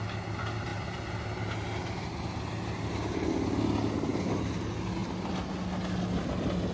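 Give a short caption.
Heavy diesel engines of a tracked horizontal wood grinder and an excavator running steadily.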